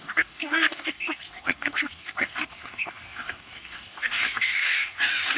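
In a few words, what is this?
duck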